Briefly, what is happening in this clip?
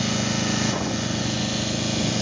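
Engine of a Murray riding lawn mower running steadily.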